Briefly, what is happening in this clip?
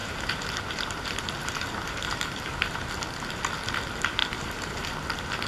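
Underwater ambience picked up by a submerged camera on a rocky, kelp-covered seabed: a constant crackle of scattered sharp clicks over a steady hiss.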